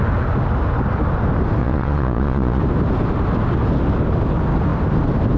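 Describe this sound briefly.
Steady road noise of a car being driven: an even hum of tyres and engine, with no sudden sounds standing out.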